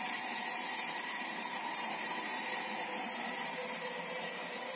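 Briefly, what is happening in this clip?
Sawmill saw running steadily, an unbroken loud machine noise with a strong high hiss.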